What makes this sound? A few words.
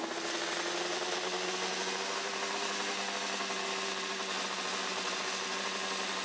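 motorcycle engine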